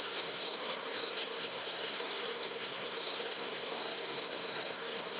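Sodaeng pressure cooker venting steam through its turning pressure weight: a steady loud hiss with a low hum under it, the sign that the pot has come up to full pressure.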